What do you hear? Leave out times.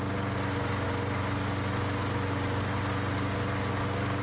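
Craftsman push mower's Briggs & Stratton 6.75 hp single-cylinder engine starting without priming and running at a steady speed.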